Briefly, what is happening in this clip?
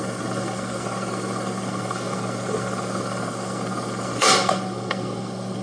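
Tone arm of a Philips AG 4000 portable record player swung by hand.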